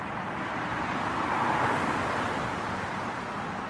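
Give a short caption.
Road traffic noise.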